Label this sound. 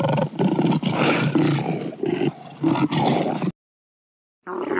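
lion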